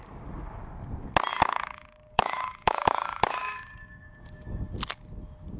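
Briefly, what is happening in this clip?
A string of .22 rimfire pistol shots fired at steel plate targets, the hits answered by ringing metallic clangs from the steel.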